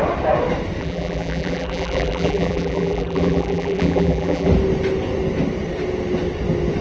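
Takamatsu-Kotohira Electric Railroad train running on the track: a steady rumble with a few clacks. About two and a half seconds in, a whine comes in and sinks slightly in pitch.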